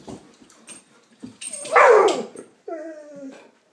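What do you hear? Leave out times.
Two yearling dogs, a Labrador and an Australian Shepherd, vocalizing as they play-fight.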